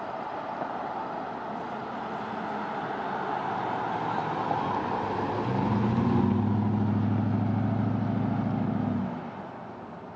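Pickup truck driving past on a paved road: tyre and road noise builds as it approaches, and its engine and exhaust note comes through strongly as it passes about five and a half seconds in. The engine note cuts off abruptly about eight and a half seconds in and the sound falls away as the truck moves off.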